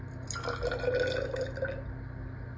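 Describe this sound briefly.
Water poured from a glass measuring cup into a narrow graduated cylinder in two short trickles.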